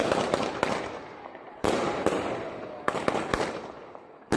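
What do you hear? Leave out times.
Aerial fireworks firing in a series.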